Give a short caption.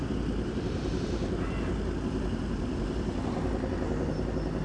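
Sport motorcycle engines running at low speed in a slow-moving group of bikes: a steady, loud, low drone with no sharp revs.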